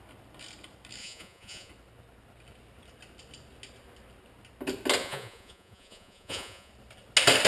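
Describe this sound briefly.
A metal flywheel/flex plate holding tool being fitted under the car by hand: scattered metal clicks, clinks and rattles.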